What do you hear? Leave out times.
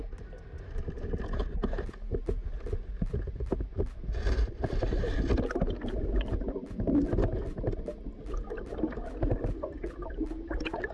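Water movement heard with the microphone underwater: gurgling and bubbling with many small knocks and scrapes, over a steady low rumble, as a spearfisher swims through shallow water.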